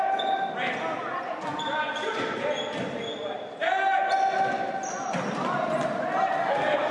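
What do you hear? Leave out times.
Basketball game in a gym: the ball bouncing on the hardwood floor, with players and spectators calling out, none of the words clear, echoing in the large hall.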